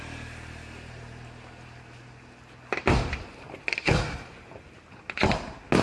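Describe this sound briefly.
Fireworks display.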